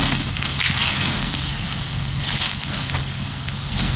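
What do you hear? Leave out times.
Wood campfire crackling, with many small sharp pops scattered through a steady hiss.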